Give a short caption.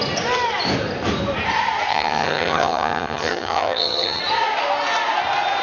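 Live sound of a basketball game in a gym: the ball being dribbled on the hardwood floor, over a steady din of crowd voices talking and shouting.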